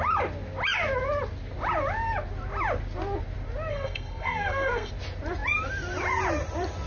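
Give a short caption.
Newborn Lycan Shepherd puppies crying: a continual run of short, squeaky whimpers that rise and fall in pitch.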